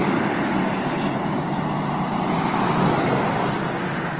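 Road traffic: cars and trucks passing on a multi-lane road, a steady noise of tyres and engines that swells slightly partway through.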